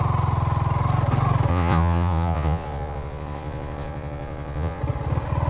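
Yamaha MT-15's single-cylinder engine running under throttle. About two and a half seconds in it drops back so that its separate firing pulses can be heard, then picks up again near the end.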